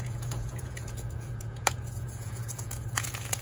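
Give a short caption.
Blocks of dyed chalk being squeezed and crumbled by hand in a bowl, with soft crunching of powder and scattered sharp snaps as pieces break. A steady low hum runs underneath.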